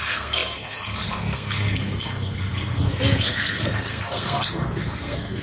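Birds chirping in the surrounding forest: short, high, repeated chirps, about two a second.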